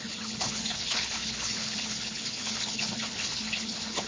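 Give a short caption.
Breaded chicken drumsticks sizzling in shallow frying oil, a steady hiss with scattered small pops.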